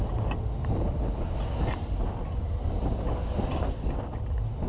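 A PWS Twist fairground ride running at speed, heard from one of its spinning cars: a steady low rumble with sharp knocks and clicks every so often, and wind buffeting the microphone.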